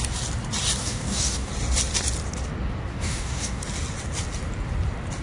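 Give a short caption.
Metal hand trowel digging into soil under dry leaf mulch.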